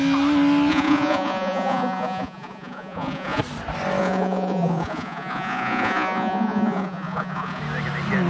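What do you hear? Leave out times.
Several racing cars' engines running hard as the cars pass through a corner, the engine notes rising and falling with throttle and gear changes, with several cars overlapping.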